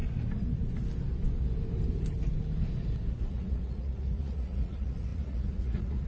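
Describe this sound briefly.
Wind rumbling on the microphone: a steady low rumble.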